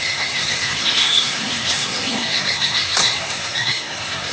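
Insects chirping in short repeated calls over a steady outdoor hiss, with a single sharp click about three seconds in.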